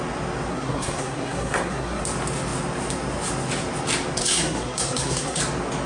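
Scattered light clicks and taps from hands with long nails handling a bucket hat and unfolding a pair of plastic sunglasses, more of them in the second half, over a steady low hum.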